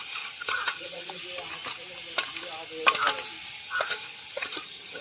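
Washed red lentils being poured from a steel bowl into water in an iron kadai, with scattered clinks and taps of the bowl against the pan, the sharpest about three seconds in.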